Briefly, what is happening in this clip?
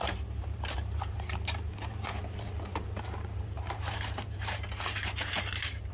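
Packaging being handled and unwrapped.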